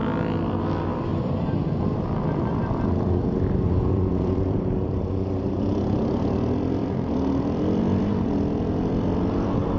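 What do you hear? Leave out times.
Dirt bike engine heard from an on-board camera, revving up and dropping back again and again as it accelerates through the gears.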